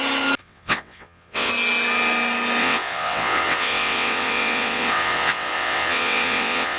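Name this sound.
table saw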